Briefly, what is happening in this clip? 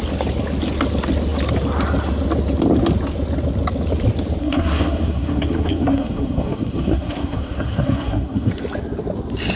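Knocks and clatters of bushel baskets and a plastic bucket being handled in a small boat, over water lapping against the hull.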